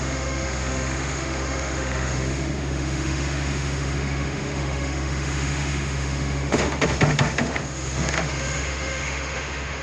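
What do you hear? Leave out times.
John Deere 1026R compact tractor's three-cylinder diesel engine running steadily while it pushes snow with its front loader.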